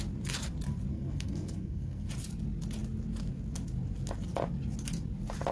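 Rubber-coated work gloves rustling and rubbing against a coiled soldering-iron power cord as it is handled and uncoiled, with scattered soft clicks and a firmer tap near the end. A steady low hum runs underneath.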